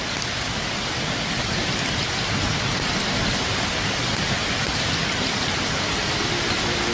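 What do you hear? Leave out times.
Steady rain falling, fading in gradually, with a few scattered sharp drip ticks.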